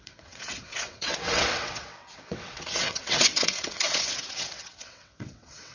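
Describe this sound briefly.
A phone's retail packaging being torn open and its plastic wrap crinkled, in irregular rustling bursts.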